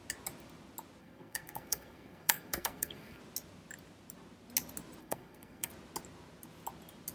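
Computer keyboard keystrokes as a command is typed: faint, irregular clicks, some in quick runs and some spaced out.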